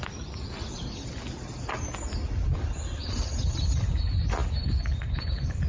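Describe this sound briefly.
Outdoor ambience: low wind rumble on the microphone, faint chirps of small birds, and a few scattered sharp clicks.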